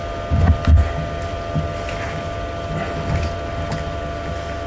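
A few sharp clicks and low thumps over a steady electrical hum, the loudest a low thump about a second in. The clicks fit a computer mouse being clicked to select a line of code.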